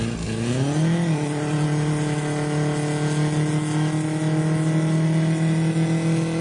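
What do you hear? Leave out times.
Volkswagen's engine held at high revs for a burnout over the hiss of spinning tyres.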